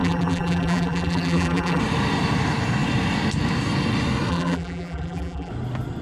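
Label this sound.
gas torch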